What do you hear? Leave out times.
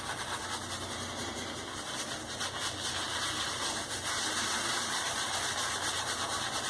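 Shaving brush scrubbing soap lather on a shaved scalp: a continuous wet rub of bristles on skin that swells and eases with the strokes.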